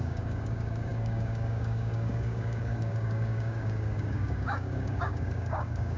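Snowmobile engine running steadily at an even pitch. A dog barks three times in quick succession about four and a half seconds in.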